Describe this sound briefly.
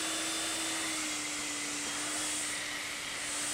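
Black & Decker Collector corded hand vacuum with a 3-amp motor running steadily, its pitch rising and dipping slightly now and then as it is moved about over the floor.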